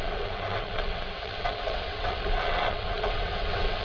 Šlavantai, Lithuania - Metal boat swaying
Dual contact microphone recording of a metal boat swaying in the wind and brushing against bulrush.
Alytaus apskritis, Lietuva, 28 June 2019